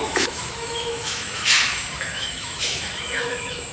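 Steady high-pitched insect drone, with several short rustling noises, the loudest a little before halfway, and a few faint bird chirps.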